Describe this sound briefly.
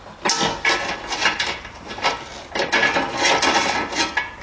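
Nissan 350Z's aluminium front crash bar being refitted.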